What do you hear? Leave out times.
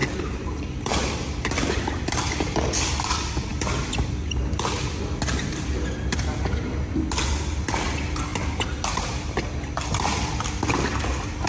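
Sepak takraw balls being kicked and bouncing on the court floor.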